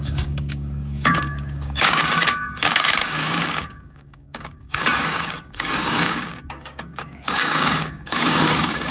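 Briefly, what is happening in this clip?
Cordless DeWalt impact wrench hammering in five bursts, backing out the knife bolts on a Vermeer BC1500 chipper drum.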